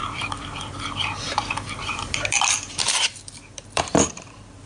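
Metal spoon stirring a hot drink in a ceramic mug, with light clinks against the sides, then a few louder clinks and knocks about two and a half to four seconds in.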